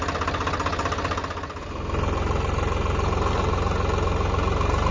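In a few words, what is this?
tractor engine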